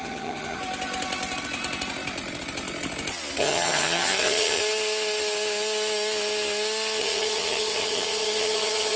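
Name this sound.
chainsaw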